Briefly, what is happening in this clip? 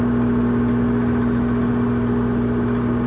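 Microwave oven running, a steady hum.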